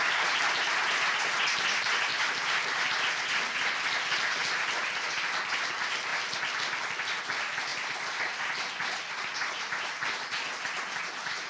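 Audience applauding, loudest at the start and slowly dying away.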